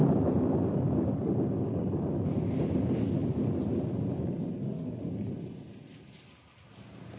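A long roll of thunder, loudest at first, rumbling on and fading away about six and a half seconds in.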